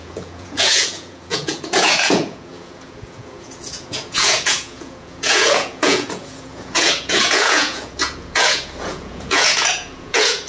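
Brown packing tape being pulled off its roll in a series of short, loud rips, about ten in all, as it is run around and pressed onto corrugated cardboard.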